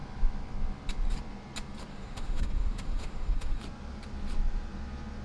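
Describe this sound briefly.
Chinese cleaver chopping fried chicken on a thick round chopping block.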